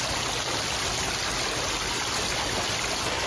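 Steady rushing and lapping water noise of an indoor swimming pool, even throughout with no distinct splashes.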